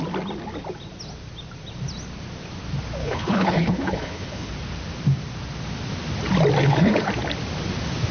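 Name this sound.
canoe paddle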